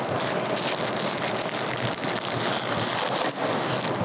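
Clear plastic packaging bag crinkling and rustling steadily as it is handled, close to a clip-on microphone.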